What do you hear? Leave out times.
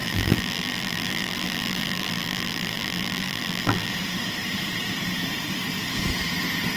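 Large wood-cutting band saw running with a steady, even whirring hiss. Two short sharp knocks stand out, as blocks of wood are handled on the saw table.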